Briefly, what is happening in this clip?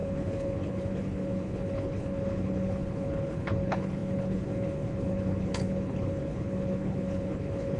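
Airliner cabin noise as the jet taxis slowly on idling engines: a steady low drone with a constant mid-pitched whine, and a few faint clicks.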